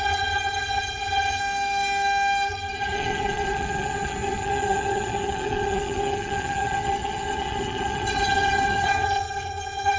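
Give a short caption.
CNC router spindle whining at a steady high pitch as its bit cuts a wood board.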